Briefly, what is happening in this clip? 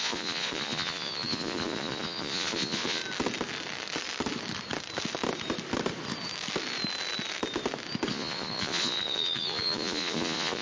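Fireworks display: rockets and aerial shells going off in a dense, continuous run of bangs and crackles.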